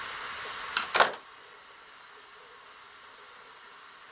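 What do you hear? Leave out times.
Water running from the sink faucet and down the drain, a steady hiss heard from under the vanity while the drain trap is tested for leaks.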